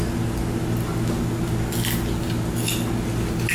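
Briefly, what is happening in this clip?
A few short, crisp crackles of brittle tamarind pod shells being cracked and peeled by hand, over a steady low hum.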